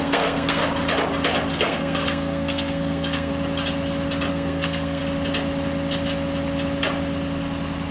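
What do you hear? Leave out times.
Flatbed tow truck running with a steady hum while loading a car.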